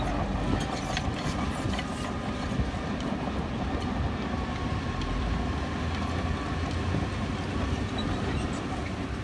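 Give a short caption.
Crawler bulldozer's diesel engine running, with its steel tracks clanking and a wavering squeal that rises and falls.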